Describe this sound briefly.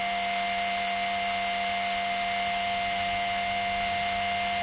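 Blade 300 X electric RC helicopter's brushless motor and rotors heard from a camera mounted on its underside: a loud, steady high whine with a whirring buzz, holding an almost constant pitch in hovering flight.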